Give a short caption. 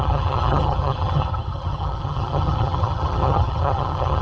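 Wind buffeting the microphone over the rush and splash of water along the hull of a small sailboat under sail. A few brief knocks or splashes stand out.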